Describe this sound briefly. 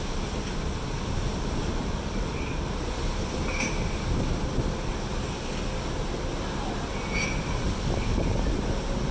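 Steady low rumble of wind and churned sea water as a cruise ship manoeuvres alongside a pier.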